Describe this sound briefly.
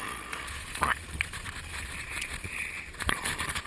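Wind rumbling on the microphone over the sound of river water moving around a wading angler.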